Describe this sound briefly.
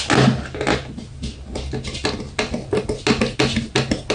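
Hand screwdriver driving a lid screw back into a plastic alarm-expander enclosure: a quick, irregular run of small clicks and ticks.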